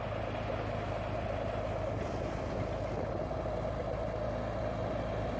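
Ruston Bucyrus 30-RB dragline's engine running steadily under load as the machine hoists its full bucket out of the water and swings it.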